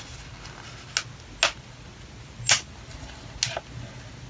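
About six light, scattered clicks and taps of small craft embellishments being handled and set down on a work surface, unevenly spaced, with the sharpest a little under three seconds in.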